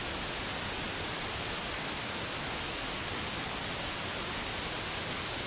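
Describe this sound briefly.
Loud, steady static hiss that does not change at all, heavier in the treble, covering any sound from the match.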